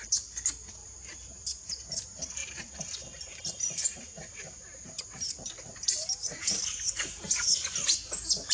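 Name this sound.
monkey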